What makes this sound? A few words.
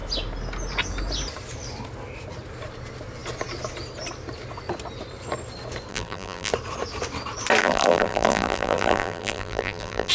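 fuel pump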